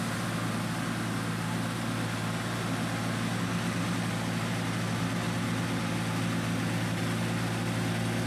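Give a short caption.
Tractor diesel engines running steadily under load in a flooded paddy.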